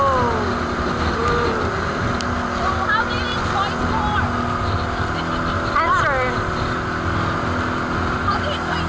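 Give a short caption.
Outrigger boat's engine droning steadily under a wash of wind and rough water, with passengers' voices laughing and crying out now and then, including a few short rising-and-falling cries.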